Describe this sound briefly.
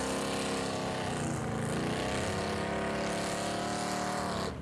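Mega mud buggy's engine revving hard as its tyres churn through deep mud, the pitch rising and falling again and again.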